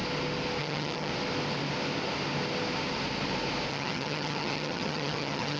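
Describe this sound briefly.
Flour mill plansifters and the surrounding milling machinery running: a loud, steady mechanical noise with a constant hum.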